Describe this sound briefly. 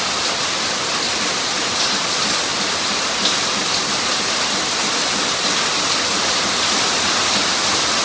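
Steady, even rushing hiss like heavy rain or running water, with no distinct events.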